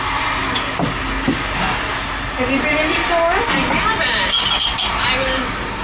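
Two light knocks about a second in as a small clay pottery vase is set down on a wooden shelf, then light glass clinks as old glass bottles on the shelf are handled and one is picked up.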